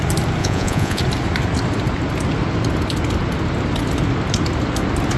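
Strong wind blowing on the microphone, a steady low rush, with scattered light ticks of raindrops throughout.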